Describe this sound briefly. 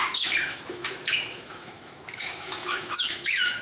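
Several budgerigars chattering in a cage: a continuous stream of fast, high chirps and warbles.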